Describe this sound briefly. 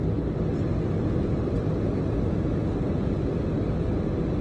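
Jet airliner cabin noise at a window seat over the wing: the engines and rushing airflow make a steady, even, low-pitched drone with no change.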